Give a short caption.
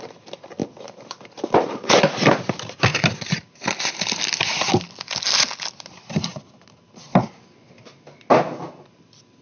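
Plastic card-pack and box wrapping crinkling and tearing as baseball card packs are opened, in irregular crackly spells with sharp taps of cards and cardboard being handled.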